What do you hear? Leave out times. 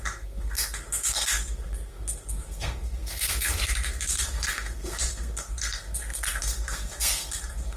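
Blue Quaker parrots (monk parakeets) crunching corn flakes in their beaks.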